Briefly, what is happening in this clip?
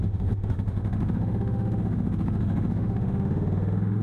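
LS-swapped V8 in a vintage car on an autocross run, revving up and easing off several times over a steady low rumble.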